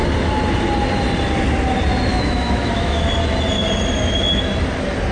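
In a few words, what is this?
commuter train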